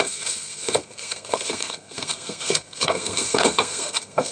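Sheet of map-printed paper rustling and crackling as it is unfolded and handled, with the loudest crackle about three and a half seconds in.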